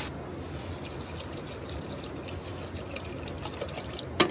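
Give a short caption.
Rice poured from a plastic bag into an aluminium pressure cooker pot.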